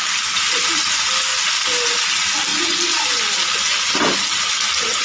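Cornflour-and-spice-coated paneer cubes frying in hot oil in a pan, with a steady sizzle. A single sharp knock comes about four seconds in.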